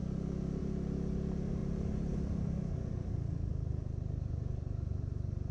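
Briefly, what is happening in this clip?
Suzuki Skydrive Sport scooter's small single-cylinder four-stroke engine running while being ridden along a rough gravel track. Its note rises and falls several times as the throttle is opened and eased.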